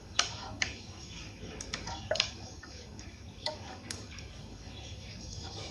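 A few irregular sharp clicks and light taps, clustered in the first half, from handling hard objects around a bench vise.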